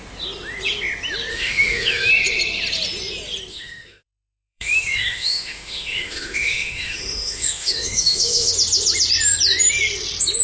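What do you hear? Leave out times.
Songbirds singing.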